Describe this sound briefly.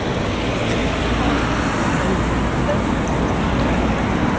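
Road traffic on a village high street.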